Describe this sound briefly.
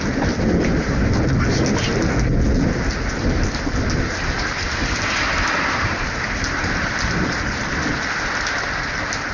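Steady rain falling, with thunder rolling.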